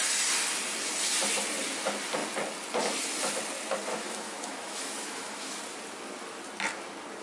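Egg batter sizzling as it is poured from a steel ladle onto a hot flat pan and spread out; the sizzle is strongest at first and fades. Light taps and scrapes of the ladle on the pan, with one sharper click near the end.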